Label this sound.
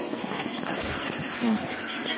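ambience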